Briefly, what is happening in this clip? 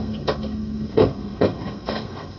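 Hands handling a new OPC (photoconductor) drum as its black protective sleeve is slid off: light scrapes and rustles.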